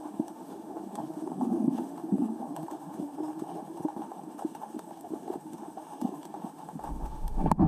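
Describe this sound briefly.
Underwater sound through a GoPro housing: small rocks rolling and clattering across the sea floor as the current and tide move them.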